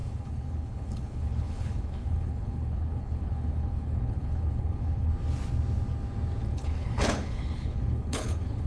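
Steady low background rumble with a faint steady whine over it, broken by a few brief soft noises in the second half.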